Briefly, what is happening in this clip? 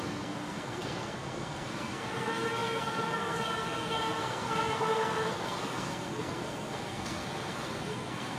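Steady background traffic noise.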